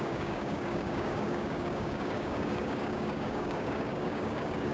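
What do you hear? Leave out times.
Motorcycle engine running at a fairly steady pitch under a dense rush of wind and road noise, heard from the rider's own bike.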